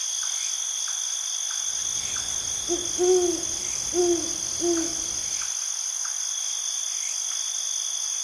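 Night ambience: crickets trilling steadily, with an owl giving four short, low hoots about two and a half to four and a half seconds in.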